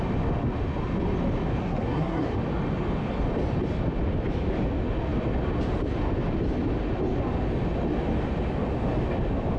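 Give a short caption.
Passenger coach of an express train running at speed, heard from its open doorway.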